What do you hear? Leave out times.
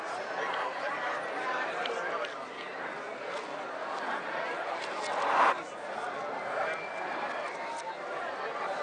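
Indistinct chatter of many overlapping voices in a crowded room.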